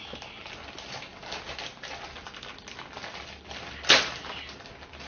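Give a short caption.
Clear plastic packaging bag crinkling and rustling as it is opened and a silicone pop-it fidget toy is pulled out, with sharp crackles.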